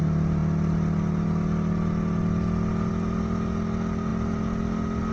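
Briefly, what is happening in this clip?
Yamaha MT-07's 689 cc parallel-twin engine running under way at fairly steady revs.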